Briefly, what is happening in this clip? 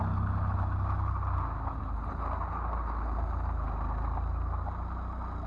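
A small vehicle engine running steadily and loudly, with a constant hiss over it and only slight changes in pitch.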